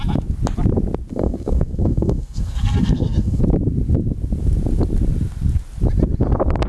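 A herd of goats bleating: two wavering bleats, one near the start and another about two and a half seconds in, over a steady low rumble.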